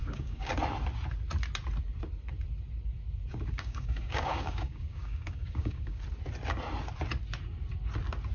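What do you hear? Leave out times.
Clear plastic photocard pocket sleeves in a ring binder crinkling and rustling as pages are turned and handled. The rustles come in an irregular run of short swishes.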